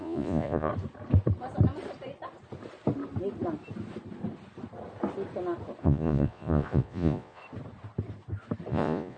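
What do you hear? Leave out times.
Children's voices calling out in short bursts without clear words, mixed with sharp knocks and clatter from the ride seats.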